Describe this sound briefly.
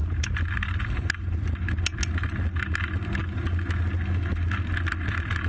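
Loud, steady low rumble of wind buffeting and road vibration picked up by a GoPro Hero 2 mounted on the seat post of a moving bicycle, with scattered small clicks and rattles.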